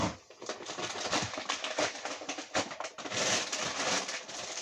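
Plastic food packaging rustling and crinkling as packages are handled and shifted in a plastic bucket, with many small clicks and knocks.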